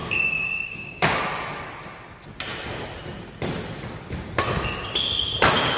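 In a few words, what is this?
badminton rally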